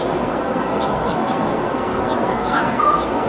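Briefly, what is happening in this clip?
Scattered faint bird chirps over a steady background hiss.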